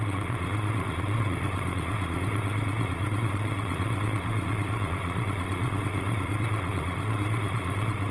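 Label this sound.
tractor engine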